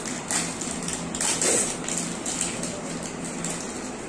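Paper wrappers of ice cream cones crinkling and tearing as they are peeled off by hand, in short irregular crackles.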